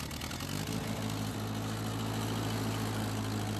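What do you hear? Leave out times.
1939 Ford 9N tractor's four-cylinder flathead engine idling steadily after a cold start, heard close to its upright exhaust muffler.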